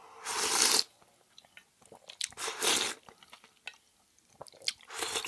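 Three loud slurps of Jin ramen broth and noodles from a bowl held to the mouth, each about half a second long, with small mouth clicks and chewing between them.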